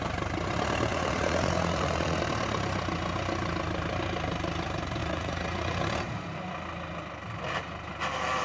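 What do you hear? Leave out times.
Sonalika 750 tractor's diesel engine running steadily under load as it pulls a tine cultivator through the soil.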